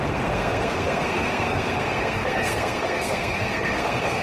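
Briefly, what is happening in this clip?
JR East E235 series electric train running past, its Mitsubishi full-SiC VVVF inverter giving a high whine over the wheel and rail noise.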